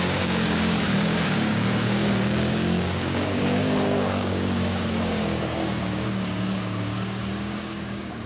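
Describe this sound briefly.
Quad (ATV) engine revving hard as it ploughs through a deep mud-water hole, with water and mud splashing.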